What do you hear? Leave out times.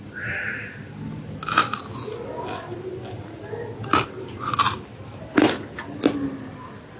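Fingers handling small gummy candies and miniature plastic toy pieces: quiet handling noise with about ten sharp clicks and taps scattered through.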